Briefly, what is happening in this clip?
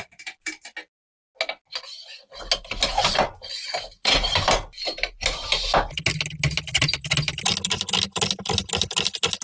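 1960s hand bicycle pump being worked by its T-handle to inflate a balloon on its hose.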